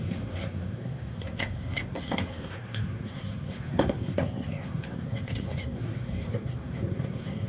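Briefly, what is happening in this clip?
Scattered knocks, clicks and rustling from unwrapping a pack of steel epoxy glue and setting a wooden board down on a wooden workbench.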